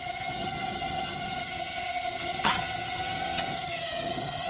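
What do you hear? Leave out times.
Cinewhoop FPV quadcopter's motors and ducted propellers whining steadily, the pitch wavering slightly with throttle.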